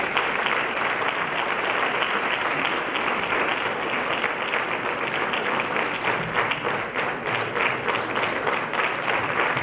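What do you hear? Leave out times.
A large audience applauding steadily as the cast takes its curtain call.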